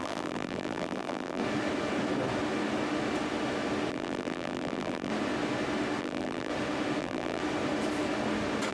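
Steady fan-like hum with a few steady low tones. Light knocking and rubbing as a desktop PC tower is handled at the start, and two sharp clicks near the end.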